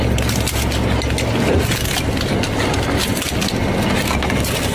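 Boat engine running as a steady low hum, with scattered clicks and scrapes of southern rock lobsters' shells and legs against the wire mesh of the pot as they are handled.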